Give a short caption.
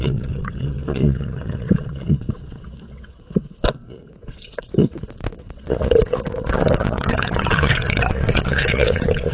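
Muffled underwater water noise: steady low rumbling and gurgling, broken by scattered short clicks.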